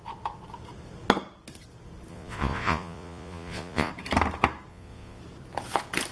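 Irregular sharp clicks and knocks of a plastic vegetable dicing chopper and kitchen utensils being handled on a counter, coming in small clusters.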